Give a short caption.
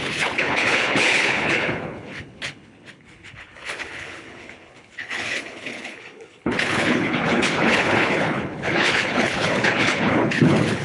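Shovels scraping and chopping through a wet concrete-and-gravel mix, in rough irregular strokes.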